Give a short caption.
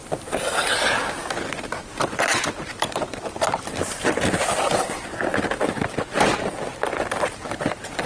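Vinyl siding outside corner trim being pressed into place by hand, its back lip hooking onto the siding with a series of sharp plastic clicks and snaps.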